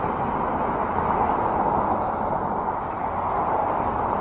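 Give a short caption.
Road traffic: cars driving past through the intersection, a steady rush of tyres and engines that swells a little as each vehicle goes by.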